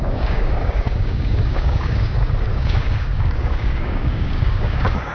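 Water rushing and splashing around a rider sliding down a mat water slide, spray hitting the camera, with heavy wind buffeting on the microphone. About five seconds in it gives way suddenly to a quieter, steady outdoor background.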